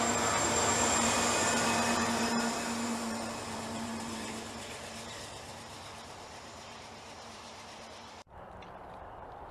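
Intermodal freight train rolling past, its steel wheels squealing in steady high tones over the noise of the cars. The sound is loudest about a second in and then fades. It breaks off abruptly near the end to a quieter low rumble.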